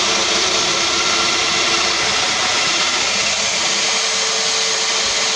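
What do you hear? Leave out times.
Festool Domino XL DF700 joiner with an 8 mm cutter running steadily along with its connected dust extraction, a loud even whine and hiss that starts suddenly as the tool is switched on, while mortises are cut into the door-frame pieces.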